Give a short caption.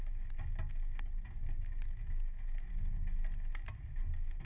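A 2015 Jeep Wrangler's 3.6-litre V6 running at low speed through standing water on a trail: a steady low rumble that swells now and then. Frequent sharp ticks of water drops and spray hit the camera housing.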